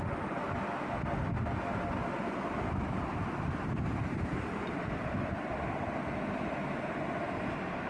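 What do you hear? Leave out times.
Bleach cream being stirred and scraped around a plastic bowl.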